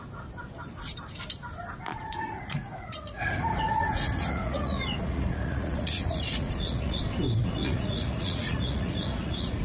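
A rooster crows about one and a half seconds in, among other chicken calls, over soft scattered clicks of potato and onion being cut on upright fixed blades.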